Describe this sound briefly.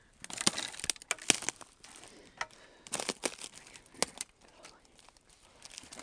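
Footsteps crunching through dry brush, with twigs and branches cracking and scraping in irregular sharp snaps and short bursts while pushing through the undergrowth.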